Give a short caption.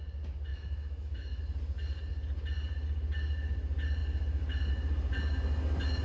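MBTA commuter train passing, led by a MotivePower HSP46 diesel locomotive.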